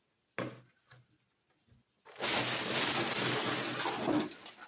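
A short knock, then a large plastic shopping bag crinkling and rustling for about two seconds as hands rummage inside it, with a sharper crackle near the end.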